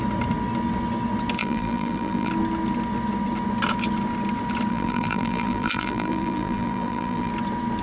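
Light metallic clicks and taps of small tools and wire against a tube radio chassis during rewiring, a handful of them, the sharpest about two-thirds of the way through. Under them runs a steady hum with a faint steady high tone.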